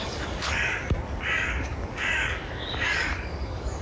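Distant crows cawing: a run of short, hoarse caws about three-quarters of a second apart. A single sharp low thump comes about a second in.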